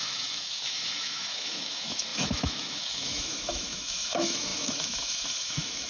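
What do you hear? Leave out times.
Water and slush in an ice-fishing hole fizzing and lapping as a lake trout is held in it to recover, a steady hiss with a few sharp clicks and knocks.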